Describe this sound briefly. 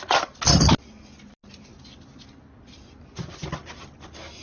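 Hands working brass plumbing fittings and a boxed pressure-reducing valve: scattered clicks, knocks and rustles of gloves, clothing and packaging.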